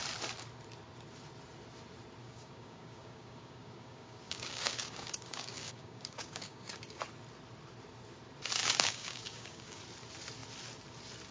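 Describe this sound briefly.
Packaging being handled, crinkling and rustling in irregular bursts with scattered sharp clicks and taps.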